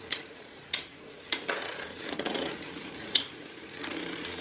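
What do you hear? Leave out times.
Beyblade Burst spinning tops clashing in a plastic stadium: quick sharp clicks as they strike each other and the wall, with stretches of whirring and scraping as they spin against the stadium floor.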